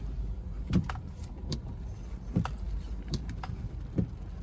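Inside a car driving along a rough road: a steady low rumble of engine and road, with irregular knocks and clunks from the car's body and suspension about eight times as it jolts along.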